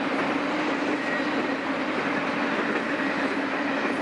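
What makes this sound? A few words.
freight train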